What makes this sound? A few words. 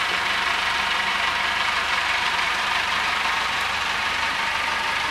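machinery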